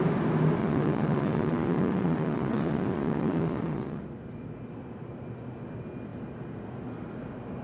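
Montréal Métro MR-73 rubber-tyred metro train running in the tunnel, a loud even rolling noise with a few sharp clicks. About three and a half seconds in it drops to a much quieter steady hum of the station.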